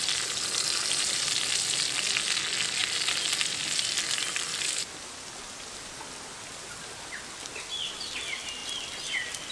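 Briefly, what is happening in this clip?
Butter and meat sizzling in a hot frying pan on a canister gas stove, the sizzle coming and going in stretches.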